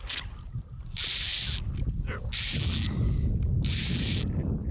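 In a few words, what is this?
fishing reel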